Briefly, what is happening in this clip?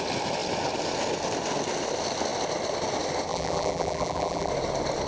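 Canal barge's diesel engine running steadily close by, over churning water.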